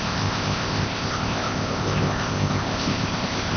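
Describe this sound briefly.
Steady, dense machine noise of a sawmill band saw running and ripping lengthwise through a log, over a low hum from the mill's machinery.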